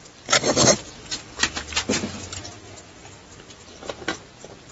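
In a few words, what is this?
handling noise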